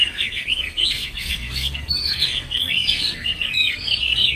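Chinese hwamei (China thrush) singing a fast, continuous run of varied whistled notes that sweep up and down in pitch.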